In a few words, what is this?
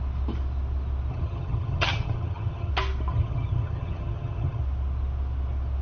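clicks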